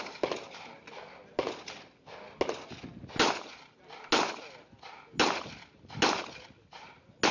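A 9mm FNH FNS-9 semi-automatic pistol firing a USPSA stage course: about ten sharp shots at roughly one a second, with a quick pair near the start, each shot trailing off in a short echo.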